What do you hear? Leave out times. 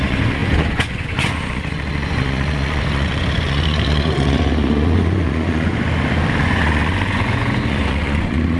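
Cruiser motorcycle engine running steadily under way, heard from the bike itself, with road and wind noise.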